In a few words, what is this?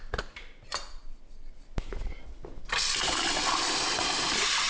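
water tap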